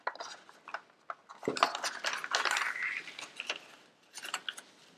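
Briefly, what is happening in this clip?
Origami paper rustling and crinkling as hands fold and crease it, in quick irregular crackles, with two brief quieter pauses.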